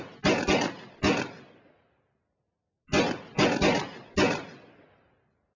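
Sharp, heavy hits with long echoing tails: a single hit, a quick double hit, then one more. The same four-hit pattern repeats about three seconds later.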